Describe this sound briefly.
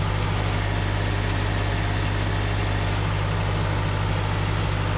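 Old John Deere tractor's diesel engine running steadily while pulling a skim plough through stubble.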